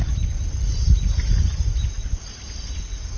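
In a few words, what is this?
soil scooping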